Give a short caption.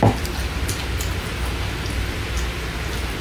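Light clinks and scrapes of a wooden spoon against a ceramic plate as food is scooped up.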